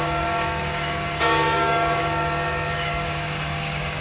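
Large church bell tolling, with strokes about two seconds apart. One stroke lands about one and a half seconds in and rings on, fading, over the dying ring of the stroke before.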